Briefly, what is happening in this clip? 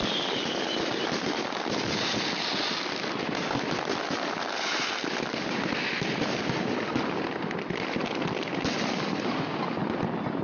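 A large fireworks display: a dense, continuous barrage of many overlapping bangs and bursts, loud and without let-up.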